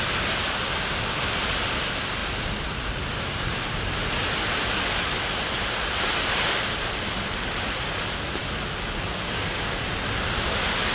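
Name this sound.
rain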